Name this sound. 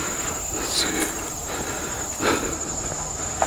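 footsteps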